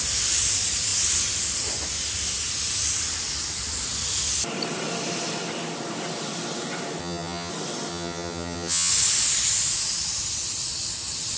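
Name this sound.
spray gun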